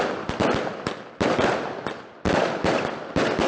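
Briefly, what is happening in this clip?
Wolff Vuurwerk 'Final Fate' 156-shot fan cake firing.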